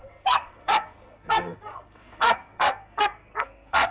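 A dog barking repeatedly: about seven loud, sharp barks in quick succession, roughly two a second.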